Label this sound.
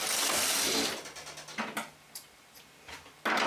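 knitting machine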